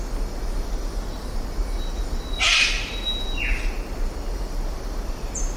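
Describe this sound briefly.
Mixed chorus of New Guinea forest birds.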